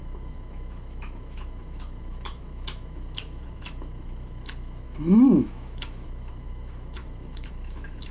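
A clock ticking about twice a second, under soft chewing of fried imitation-crab stick. About five and a half seconds in comes a short hum that rises and falls in pitch, the loudest sound.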